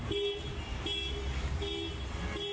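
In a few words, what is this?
alarm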